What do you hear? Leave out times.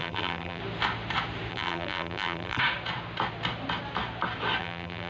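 Kitchen knife chopping celery on a wooden cutting board: sharp knocks of the blade on the wood.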